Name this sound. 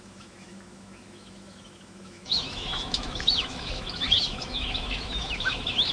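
songbird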